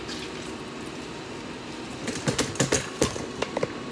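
Light, irregular clicks and taps of kitchen handling at a counter, in a quick run through the second half, while a lemon is handled over a wooden cutting board; before that only faint room hiss.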